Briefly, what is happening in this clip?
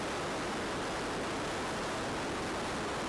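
Onboard camera on an electric RC foam jet.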